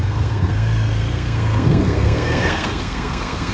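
KTM Duke 250's single-cylinder engine running as the bike rides off slowly, with a brief rise in revs about one and a half seconds in. It has just been restarted on the self-starter after stalling with its tank run dry, so it is running on the last of its fuel.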